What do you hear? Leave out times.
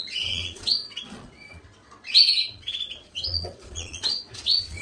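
A canary bathing in a covered plastic bird bath, fluttering its wings in the water in short, irregular spurts of splashing, with water drops spattering against the plastic hood.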